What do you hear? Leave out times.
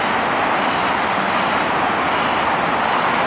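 Steady, unbroken roar of city street traffic.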